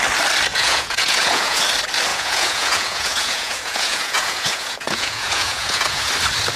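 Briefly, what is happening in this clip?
Skis hissing and scraping over hard spring crust snow, with many short sharp crunches.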